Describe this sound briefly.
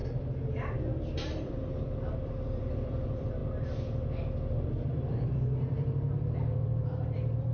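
Cummins ISL diesel engine of a 2008 New Flyer D35LF transit bus heard from inside the cabin, very rumbly, pulling away and cruising, its pitch rising and falling as the Allison automatic works through the gears.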